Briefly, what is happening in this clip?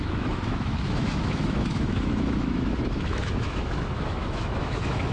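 Dirt bike engine running under way, heard from the rider's own bike.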